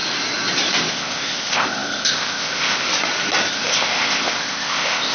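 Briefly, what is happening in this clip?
Scattered sharp clicks and taps over a faint steady hiss as a pair of wet scarlet macaws clamber and flap about a metal cage under a shower of water.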